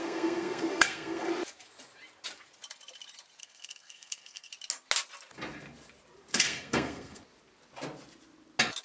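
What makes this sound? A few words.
power tool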